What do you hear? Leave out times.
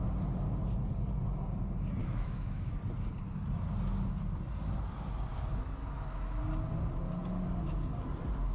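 In-cabin sound of a 2017 BMW X4 xDrive35i being driven: a steady low rumble from its turbocharged straight-six engine and the road.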